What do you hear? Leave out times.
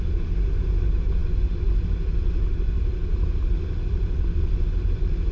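Cessna 150's four-cylinder Continental O-200 engine and propeller droning steadily, heard inside the cabin on final approach to landing.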